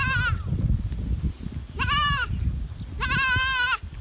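Goats bleating: three separate high-pitched, wavering bleats, the last one the longest.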